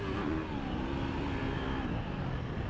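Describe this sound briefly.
KTM motocross bike engine revving hard and falling back again and again as the rider accelerates, shifts and rolls off the throttle around the dirt track.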